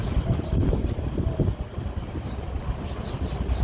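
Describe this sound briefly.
Street traffic ambience: vehicles running and passing at an intersection, with gusts of wind buffeting the microphone.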